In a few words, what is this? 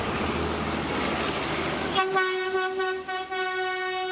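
horn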